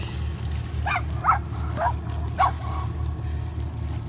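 A dog giving four short, high yips about half a second apart, starting about a second in, over a steady low rumble.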